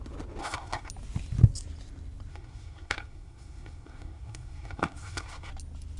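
A tarot deck box and its cards and guidebook being handled: scattered cardboard and paper rustles and light clicks, with a dull thump about one and a half seconds in.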